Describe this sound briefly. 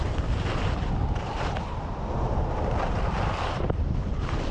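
Wind buffeting a GoPro microphone during a fast ski run, with skis scraping over hard-packed snow in short rasps.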